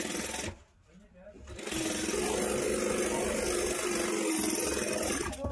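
Industrial lockstitch sewing machine stitching a leather steering wheel cover. It runs in a short burst of about a second, stops briefly, then runs steadily for about three and a half seconds with a fast needle rhythm before stopping near the end.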